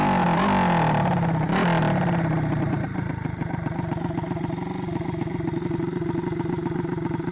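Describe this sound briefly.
Four-stroke single-cylinder engine of a Honda GLX 50 step-through with a Takegawa 59 mm big-bore kit.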